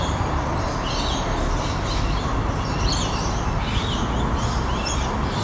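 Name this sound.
bird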